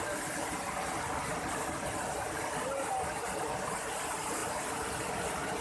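Steady rush of a fast mountain stream tumbling over boulders, an even white-water roar.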